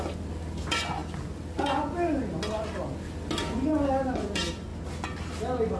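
Metal spatula scraping and knocking against a large aluminium pot as shredded tender jackfruit with onion and curry leaves is stirred over the heat, in separate strokes about a second apart, with a light frying sizzle underneath.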